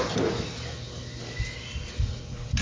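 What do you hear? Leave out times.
Metal cookware and utensils clinking and knocking several times.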